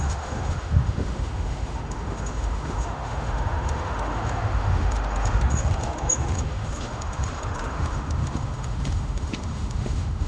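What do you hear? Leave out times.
Footsteps of a person and a leashed dog walking on wet pavement, with many light clicks throughout over a steady low rumble.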